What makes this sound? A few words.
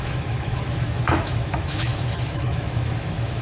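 frying food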